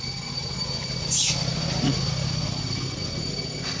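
A low, steady engine-like rumble, louder in the middle, with a thin steady high whine over it and a brief high-pitched squeak about one and a half seconds in.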